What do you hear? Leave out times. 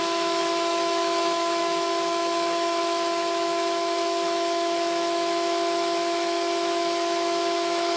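Benchtop planer-thicknesser planing a mahogany board to thickness, its motor running with a steady high whine alongside a shop vac pulling away the chips.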